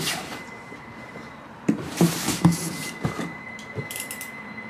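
Cardboard parcel boxes being handled: several knocks and thuds as boxes are moved and set down, with short rustles of packing paper from hands working inside a box.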